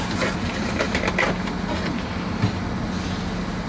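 Plastic water distribution tube of an undercounter ice machine being pulled out by hand, with a few light clicks and knocks in the first second and a half and one more later, over a steady low hum.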